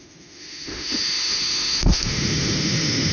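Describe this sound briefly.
A metal frying pan clatters onto the pot supports of a portable butane camping stove.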